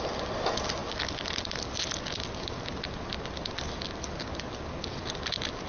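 Live coconut palm weevil larvae (đuông dừa) squirming in a small bowl held up to the microphone. Faint, irregular rustling and clicking, which is said to come from their mouths.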